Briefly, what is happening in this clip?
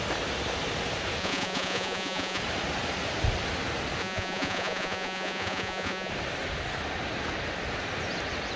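Steady rush of falling water from a waterfall, an even hiss with no rhythm.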